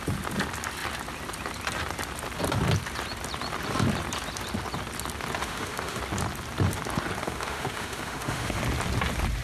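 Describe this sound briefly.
Steady rain pattering.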